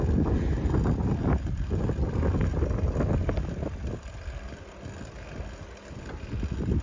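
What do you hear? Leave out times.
Wind buffeting a microphone mounted on a moving bicycle, mixed with the tyres rolling on an asphalt road.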